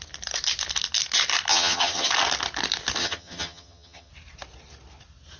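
Foil Yu-Gi-Oh! booster pack wrapper crinkling and tearing as it is ripped open, a dense run of rapid crackles for about three seconds, followed by faint rustling of the cards being handled.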